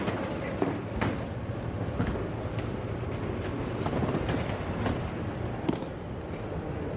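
Airport baggage carousel running: a steady low rumble with its overlapping metal slats clattering and knocking at irregular moments.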